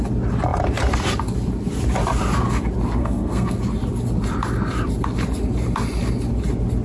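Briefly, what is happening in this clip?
Small hand screwdriver driving flathead screws into a sway bar mount on a plastic RC car chassis: faint scraping and scattered light clicks.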